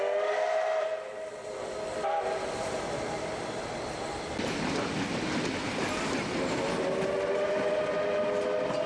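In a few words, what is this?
steam whistle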